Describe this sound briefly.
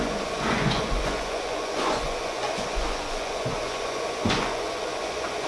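3D printer's cooling fans running with a steady whir and a few light clicks.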